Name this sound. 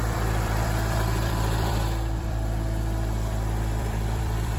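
tractor engine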